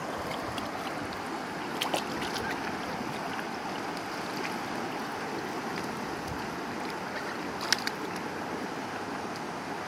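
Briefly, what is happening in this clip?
Splashing and a steady rush of shallow water as young geese bathe and dip their heads.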